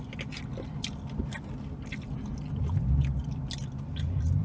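Close-up chewing of takeout food (rotisserie chicken and fries), with frequent wet mouth clicks and smacks. A low hum swells about three seconds in and again near the end.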